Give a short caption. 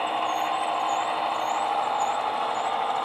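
O-scale model trains running on the layout's track: a steady rumble and whir of wheels and motors.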